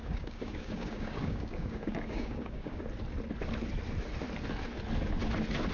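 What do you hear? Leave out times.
Mountain bike riding over a rough dirt trail.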